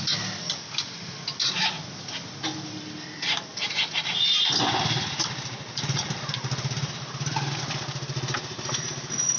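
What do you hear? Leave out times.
Puris frying in hot oil in an iron kadai.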